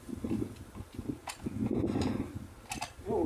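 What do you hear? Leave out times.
A few sharp clicks and knocks from hand work on a water pump.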